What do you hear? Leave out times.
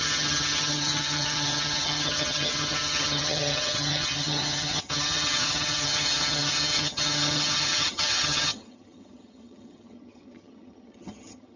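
AC TIG welding arc buzzing steadily as a sensor fitting is welded onto an aluminum intake pipe. There are two passes.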